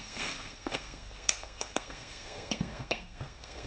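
A woman's quiet, breathy laughter at the start, then a few faint, sharp clicks scattered through the rest.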